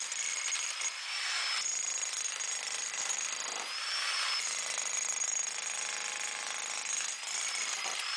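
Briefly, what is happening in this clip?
Bosch GSH 11 VC electric demolition hammer chiselling out brick and mortar. It hammers continuously with a few brief pauses.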